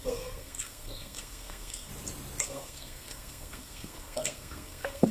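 Soft, scattered mouth sounds of eating and drinking: small clicks and smacks of chewing and gulps from a soda can. One sharper knock comes near the end.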